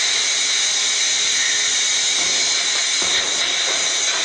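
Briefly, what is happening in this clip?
Steady, loud machine noise from a hot-forging line: a high-pitched whine with hiss, with no distinct hammer blows.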